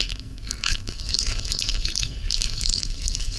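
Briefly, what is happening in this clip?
Clear disposable gloves crinkling and rubbing at the ears of a binaural microphone.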